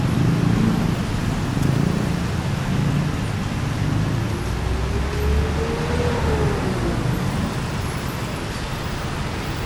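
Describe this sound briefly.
Busy street traffic: a steady low rumble of vehicle engines and tyres.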